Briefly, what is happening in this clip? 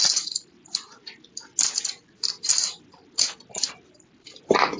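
Plastic shipping bag crinkling and rustling in short, irregular bursts as it is pulled and torn off a cardboard box.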